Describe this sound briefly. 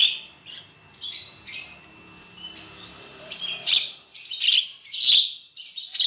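Javan myna calls from a bird-trapping lure recording: a fast, uneven string of short harsh chirps and whistles.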